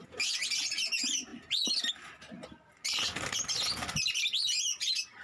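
Lovebirds in the cage giving rapid, shrill chattering calls in two bouts, starting about half a second in and again about three seconds in. Under the second bout there is a brief rushing, flapping noise.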